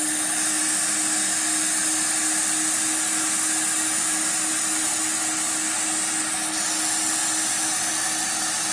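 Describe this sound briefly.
A carpet extractor's motor hums steadily.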